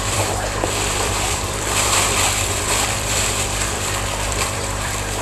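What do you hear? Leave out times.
Clear plastic bag rustling and crinkling as hands work fried fish heads inside it, with a steady low hum underneath.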